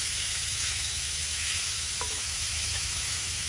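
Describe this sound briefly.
Ribeye steaks sizzling steadily on a grill grate over an open wood fire as they sear, with a few small pops.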